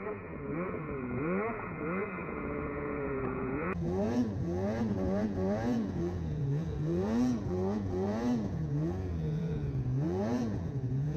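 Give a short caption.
Snowmobile engine revving up and down again and again as the throttle is worked over mounds of deep snow.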